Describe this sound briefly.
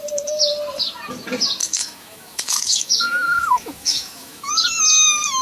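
Small birds chirping throughout in short, high, falling notes, with a few sharp clicks.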